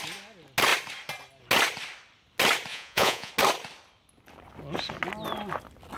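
Six handgun shots fired in quick, uneven succession over about four seconds, each a sharp crack with a short tail; then the shooting stops.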